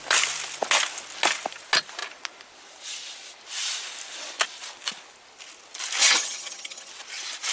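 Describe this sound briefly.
Steel ice chisel chopping at ice around a trap hole.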